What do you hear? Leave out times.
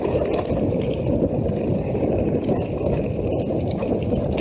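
Mountain bike running fast down a wet forest trail: a steady rough rumble of tyres and wind noise.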